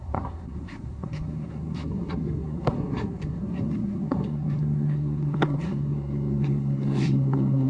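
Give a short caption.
Tennis balls struck in a steady baseline rally on a hard court.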